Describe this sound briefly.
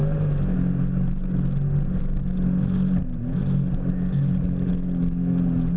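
Jet ski engine running steadily at speed, its pitch wavering as the craft rides over the water, with water splashing against the hull.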